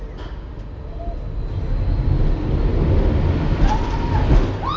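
Low train-like rumbling from the dark ride's carriage effects, swelling louder from about two seconds in. Two short high squealing tones rise and fall near the end.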